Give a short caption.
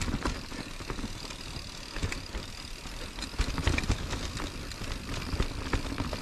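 YT Industries mountain bike riding down soft, loamy singletrack: tyres rolling on dirt, with the bike rattling and clicking over the bumps.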